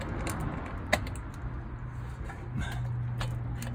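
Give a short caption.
Light metallic clinks and taps as the prop-shaft CV joint is handled and fitted by hand.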